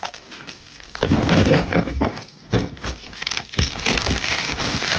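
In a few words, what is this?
gym chalk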